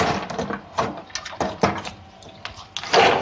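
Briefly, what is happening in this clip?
Two long, heavy, breathy sighs.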